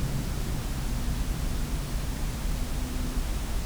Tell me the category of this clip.
Soundscapes > Nature